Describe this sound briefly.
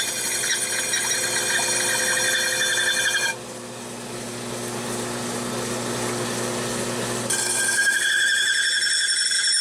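Stone wheel on a glass-engraving lathe grinding a cut into a glass vessel sink, giving a steady high-pitched whine while the glass is pressed to the wheel.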